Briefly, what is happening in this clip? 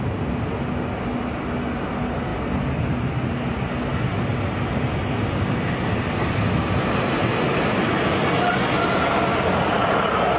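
Diesel multiple unit running through a station: a steady rumble of engine and wheels on the rails.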